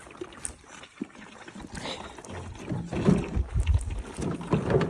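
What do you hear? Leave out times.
Baby elephants sucking and gulping milk from large feeding bottles, over a low rumbling background.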